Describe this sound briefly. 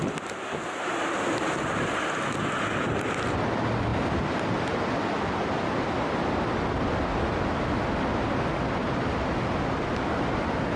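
Steady rushing of strong storm wind buffeting the microphone.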